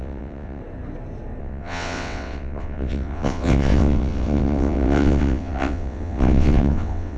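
Sliding doors of a Seibu 2000 series commuter train closing at a station stop: a short hiss about one and a half seconds in, then heavy thumps about three and a half, five and six and a half seconds in as the air-operated door panels slam shut.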